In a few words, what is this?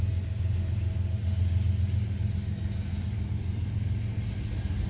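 freight train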